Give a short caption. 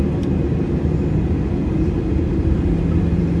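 Steady low rumble inside an airliner's cabin as it taxis after landing.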